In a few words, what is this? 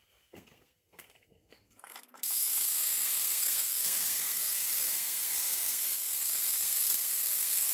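angle grinder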